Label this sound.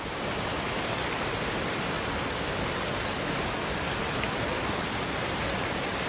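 waterfall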